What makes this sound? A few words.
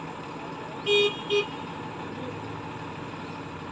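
truck horn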